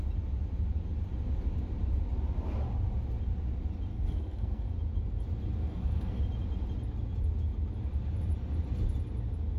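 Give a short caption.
Straight-piped International DT466E inline-six turbodiesel in a 2007 IC FE bus, running steadily under way with a loud, deep drone, heard from the driver's seat in the cab.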